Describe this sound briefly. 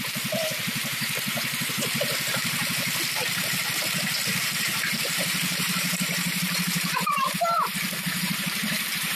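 Heavy rain falling steadily and splashing on a wet, puddled concrete yard, with a steady low hum underneath.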